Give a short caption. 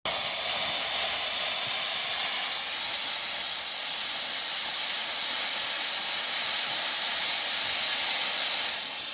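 Steam locomotive Whillan Beck of the 15-inch-gauge Ravenglass & Eskdale Railway.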